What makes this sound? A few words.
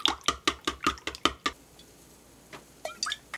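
frying eggs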